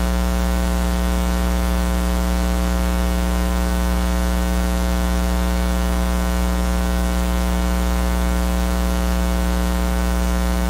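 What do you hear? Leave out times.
Steady electrical mains hum with a buzzy stack of overtones over a faint hiss. This is the leftover noise of a recording whose lecture audio was lost.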